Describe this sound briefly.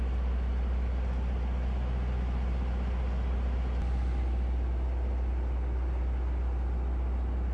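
Fishing boat's engine running steadily close by, with a constant rush of water pumped into the fish tub to aerate the catch.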